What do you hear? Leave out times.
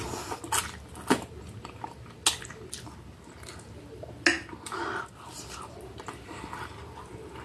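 Close-up eating sounds: a fork and knife clinking and scraping on a plate in irregular sharp clicks as spaghetti and a hamburger patty are cut and picked up, mixed with chewing.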